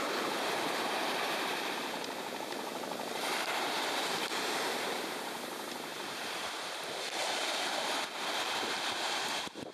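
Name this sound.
sea waves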